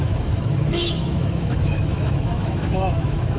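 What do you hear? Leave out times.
Busy street noise: a steady traffic rumble with car horns tooting and voices of people nearby.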